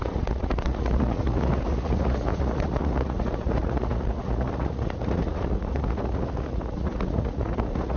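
Wind buffeting the microphone held out of a fast-moving passenger train, over the train's steady running rumble and rattle.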